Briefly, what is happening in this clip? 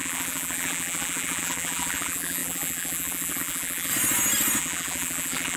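Sawmill machinery running.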